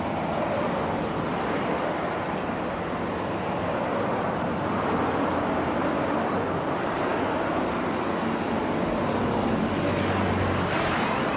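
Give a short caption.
Steady rush of road traffic passing, swelling and fading.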